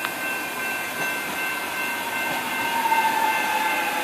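Electric suburban train approaching the station, its motor whine slowly falling in pitch and growing louder as it slows for the platform.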